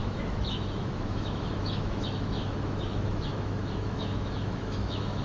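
A small bird chirping over and over, short high chirps about two to three a second, over a steady low hum.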